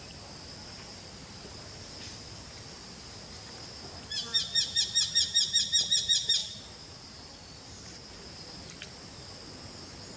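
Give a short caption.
Eurasian hobby calling: six bouts of rapid, sharp repeated 'kew' notes, each note dropping slightly in pitch.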